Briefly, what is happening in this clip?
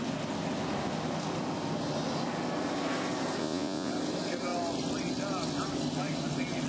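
Outlaw super late model stock cars' V8 engines running at racing speed around a short oval, their pitch rising and falling as the cars come by, with voices from the crowd underneath.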